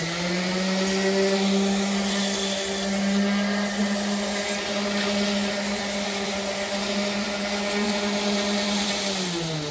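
Ryobi random orbital sander switched on, spinning up quickly to a steady hum as it sands the weathered wooden boards of a bench. It is switched off at the end, its pitch falling as it winds down.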